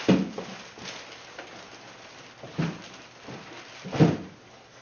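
Plastic wrapping rustling and three dull knocks as the heavy, still-wrapped drum sander is handled and shifted, the last knock the loudest.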